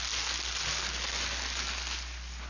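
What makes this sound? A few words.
plastic bag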